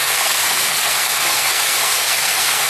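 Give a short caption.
Heavy rain pouring steadily on trees and open ground: an even, unbroken hiss.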